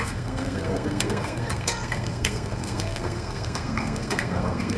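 Sliced garlic and a Kobe beef sirloin steak sizzling on a hot steel teppanyaki griddle, with a metal spatula scraping and clicking against the plate as the garlic is stirred.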